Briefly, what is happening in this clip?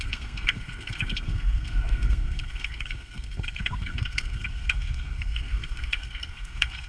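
Underwater ambience picked up through a sealed action-camera housing: a low rumble of moving water with scattered sharp clicks and crackle.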